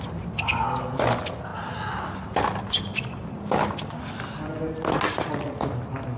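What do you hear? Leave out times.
Tennis ball struck by rackets and bouncing on a hard court during a rally opened by a serve.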